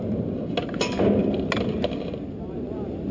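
Skateboard wheels rolling on concrete, a steady low rumble, with a handful of sharp clacks, the loudest a little past a second in.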